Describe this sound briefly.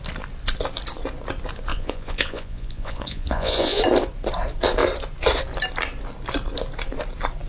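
Close-miked mukbang eating.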